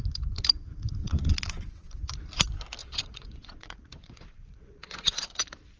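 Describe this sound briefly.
Metal via ferrata gear.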